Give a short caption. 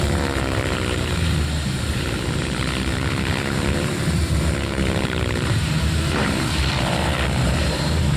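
Turbine engine of a large scale model helicopter running on the ground with the main rotor turning.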